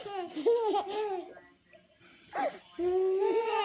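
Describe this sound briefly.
Babies laughing in repeated fits, several babies in turn, with short pauses between the fits.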